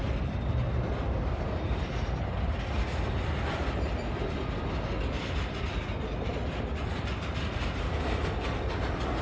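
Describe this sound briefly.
Freight cars of a CSX manifest train (tank cars and covered hoppers) rolling past, a steady low rumble with scattered clicks of wheels over the rail joints.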